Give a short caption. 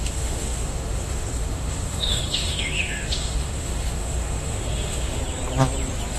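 Countryside ambience: a continuous high insect trill over a low steady rumble. A bird gives short, falling calls in small groups several times.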